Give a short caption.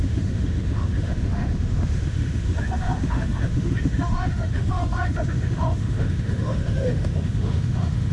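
Quad (ATV) engine idling with a steady low rumble throughout.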